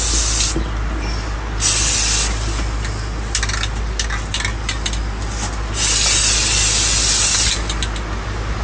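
Aerosol spray can of primer spraying in three long hissing bursts, with short clicks in between.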